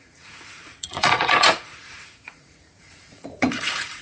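Clatter of a metal table knife and a pastry brush being set down: a quick run of metallic clinks about a second in, and a shorter knock near the end.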